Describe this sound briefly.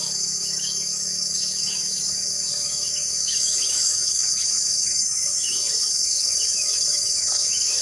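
A steady, high-pitched chorus of night insects.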